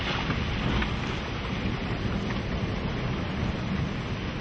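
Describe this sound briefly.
Wind buffeting the microphone over the steady wash of rough sea, aboard a small boat.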